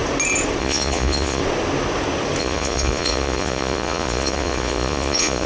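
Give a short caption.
Pink plastic roly-poly tumbler toy being rocked and bumped by a baby.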